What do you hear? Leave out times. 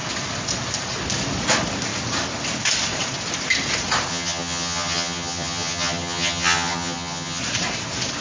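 Hailstorm: a steady hiss of rain with many sharp clicks of hailstones striking hard surfaces.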